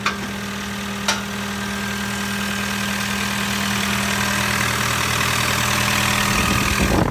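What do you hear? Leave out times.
John Deere 317G compact track loader's turbocharged diesel engine running steadily at idle.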